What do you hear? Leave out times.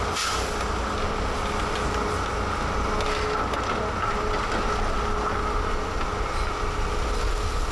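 Hitachi Zaxis 330LC excavator's six-cylinder diesel running hard with a steady whine, as it digs soil and swings to dump it into a dump truck. A few sharp clanks and knocks of the bucket and falling soil and rock come through the rumble.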